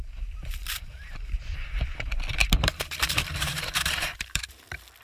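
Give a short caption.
Wind and snow rushing and scraping over a ski camera's microphone as a skier wipes out and tumbles through the snow, with knocks and a low rumble.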